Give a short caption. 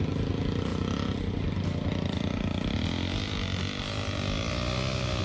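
Dirt bike engine running under way.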